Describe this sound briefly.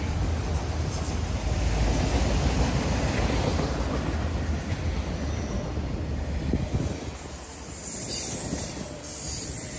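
Freight train of autorack cars rolling past close by: a steady rumble of steel wheels on rail with clickety-clack over the joints.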